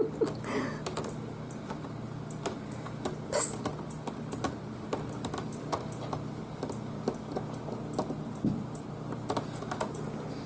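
Kittens' paws and claws tapping and scrabbling on a wooden floor and a carpeted cat tree: irregular light clicks with a louder scratchy scuffle about three and a half seconds in.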